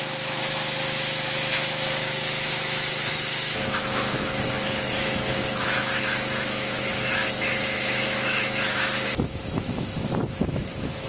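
Pressure washer running steadily, a motor drone under the hiss of the water jet, shifting slightly in pitch about three seconds in. It stops about nine seconds in, giving way to irregular knocks and scrapes.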